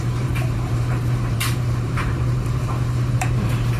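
Steady low hum, with a few light clicks and taps from a wine bottle and stemless glass being handled; the sharpest tap comes about one and a half seconds in.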